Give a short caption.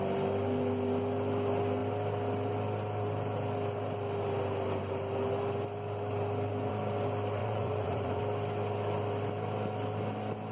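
A small boat's outboard motor runs steadily under way.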